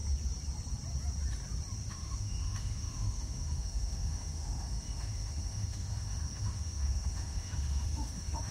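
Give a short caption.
Crickets chirring in a steady high-pitched chorus over a low rumble, with scattered faint clicks.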